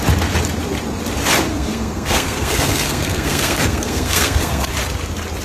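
Clear plastic bag rustling and crinkling as a heavy lump is gripped and lifted inside it, with a few sharper crackles in the first half.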